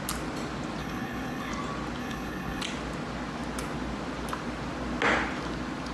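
Disposable wooden chopsticks clicking together and tapping as noodles are picked up: a handful of light, sparse clicks, with one much louder knock a little after five seconds in.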